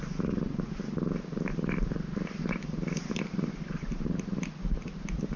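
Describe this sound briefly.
Ginger Maine Coon cat purring steadily and continuously, with small clicks and rustles as it licks a finger and grooms itself.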